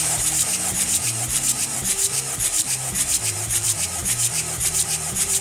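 Chevrolet Captiva Z22D1 2.2-litre turbodiesel being cranked over during a compression test, without firing: a steady, rapid rhythmic rasping that starts abruptly and fades near the end, as cylinder two builds to 24 kg/cm² of compression.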